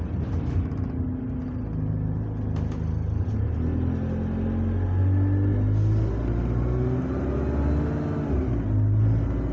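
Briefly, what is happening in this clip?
Bus diesel engine accelerating through its automatic gearbox, heard from inside the passenger saloon: the engine note climbs in steps and drops back at each up-change.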